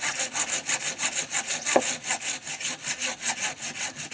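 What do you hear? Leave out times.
Handsaw cutting through a birch log in fast, rhythmic strokes.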